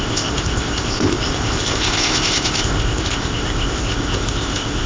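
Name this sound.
frog, gas stove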